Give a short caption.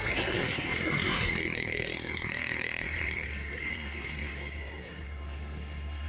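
Motor vehicle engine running with a steady low hum.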